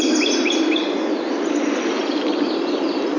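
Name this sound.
songbird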